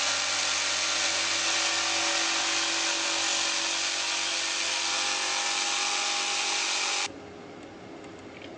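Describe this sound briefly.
Protool JSP 120 E jigsaw cutting through 18 mm dry plywood with a clean-cut blade and the pendulum action switched off.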